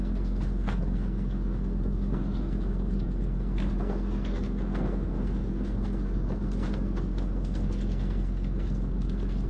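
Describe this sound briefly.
Fishing boat's engine and machinery droning steadily at a low pitch, with scattered sharp knocks and slaps as skipjack tuna are swung aboard and land on the deck.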